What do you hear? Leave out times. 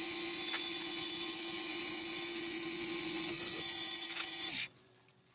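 Small machine-tool spindle motor running at a steady pitch while drilling a hole through a graphite piston.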